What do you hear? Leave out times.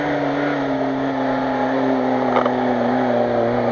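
Off-road 4x4 engine running hard under load at fairly steady revs, its pitch drifting slowly as it grows louder.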